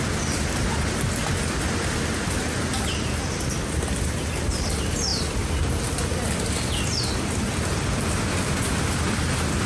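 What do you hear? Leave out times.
Steady rain falling on leafy garden plants.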